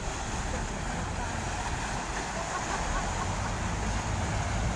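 Orange-flag Chao Phraya Express river boat pulling in alongside the pier: its engine rumbles and its wake water churns, growing steadily louder.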